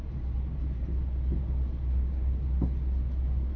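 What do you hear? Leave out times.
Train interior on board a moving carriage: a steady low rumble of the running train, with light knocks and rattles now and then.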